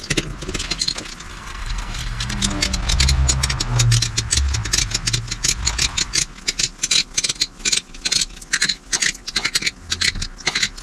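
Metal wrench working a brass reusable hydraulic hose fitting clamped in a bench vise: a rapid run of small metallic clicks, densest in the second half, with some dull handling knocks.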